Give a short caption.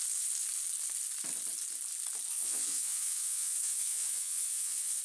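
Sliced shallots, garlic and chillies sizzling in hot oil in a pan, stirred and scraped now and then with a wooden spatula.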